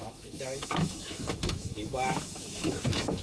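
Voices talking amid market bustle, with two sharp knocks, the louder about half a second in.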